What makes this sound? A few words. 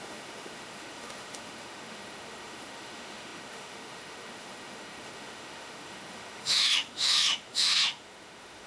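jay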